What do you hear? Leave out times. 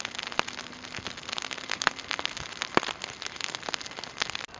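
Wildland fire crackling as it burns palmetto fronds and dry litter, with many sharp pops and snaps over a steady hiss.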